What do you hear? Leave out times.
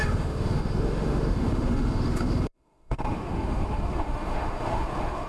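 Wind rushing over the microphone of a moving motorcycle.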